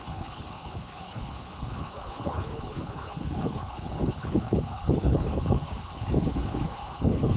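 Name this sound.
wind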